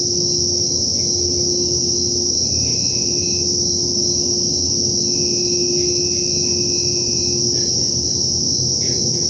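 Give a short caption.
Constant noise of industrial machinery.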